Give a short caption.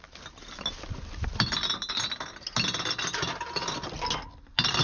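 Empty glass bottles and aluminium cans tossed one after another onto a heap of bottles and cans, clinking and clattering over and over, with rubbish in the bin being rummaged through between throws.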